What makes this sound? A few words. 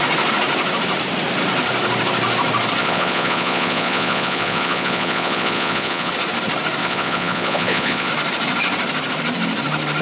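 saw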